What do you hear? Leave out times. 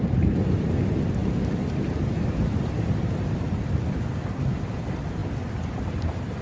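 Heavy rain falling steadily.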